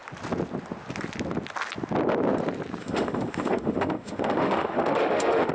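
Wind buffeting the camera's microphone, an irregular rumbling noise that grows louder about two seconds in.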